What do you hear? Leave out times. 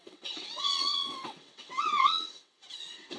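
Young kittens meowing: several high-pitched mews.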